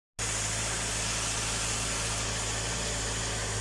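Car engine idling steadily from about half a second in: a low, even hum with a hiss over it.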